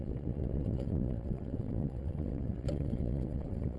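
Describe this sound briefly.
Wind buffeting a handlebar-mounted camera microphone on a moving road bike, a loud steady rumble.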